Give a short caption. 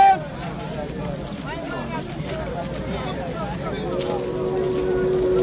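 Indistinct chatter of many men's voices talking over one another.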